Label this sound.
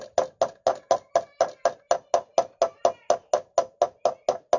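hammer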